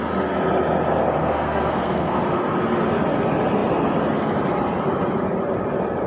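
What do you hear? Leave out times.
Highway traffic passing close by: heavy diesel trucks and a coach bus going past one after another, their engine and tyre noise swelling and fading several times.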